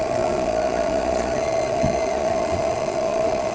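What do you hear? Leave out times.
3D printer printing: its cooling fans whir with a steady whine, under a low stepper-motor hum that starts and stops again and again as the print head and bed move.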